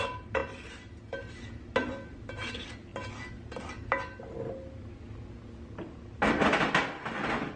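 Wooden spoon scraping and knocking cooked bacon out of a cast-iron skillet into a stainless steel stockpot, each knock giving a short metallic ring. About six seconds in comes a louder stretch of scraping and stirring in the pot.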